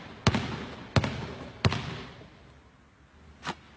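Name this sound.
basketball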